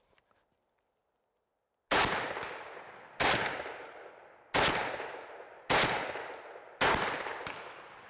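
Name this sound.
shotgun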